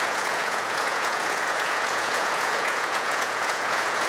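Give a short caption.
Audience applauding.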